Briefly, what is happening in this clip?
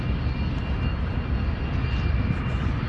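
Distant Norfolk Southern diesel locomotives rumbling steadily as they back slowly along the yard track.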